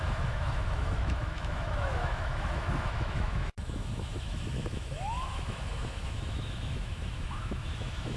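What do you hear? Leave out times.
Road and traffic noise with heavy low wind rumble on the microphone.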